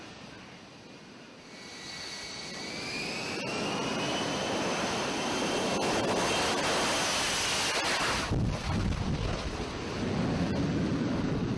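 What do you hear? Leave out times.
F-35B jet engine and lift fan running in hover and slow flight: a steady rushing jet noise.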